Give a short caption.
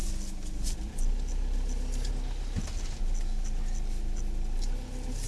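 Motorhome engine pulling the vehicle along at low speed, with a strong low rumble.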